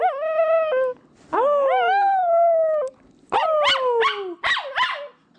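Small dog howling in long, wavering calls: two drawn-out howls in the first three seconds, then a run of shorter calls that swoop up and down from about three and a half seconds in.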